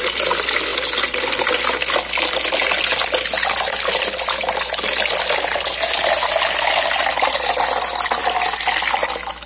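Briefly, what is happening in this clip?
Garlic water poured through a fine plastic mesh sieve into a plastic jug.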